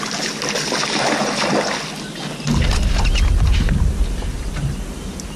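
A hooked bass splashing at the water's surface as it is reeled up to the boat. About two and a half seconds in, a sharp knock as the fish is swung aboard, followed by a couple of seconds of low rumbling that fades.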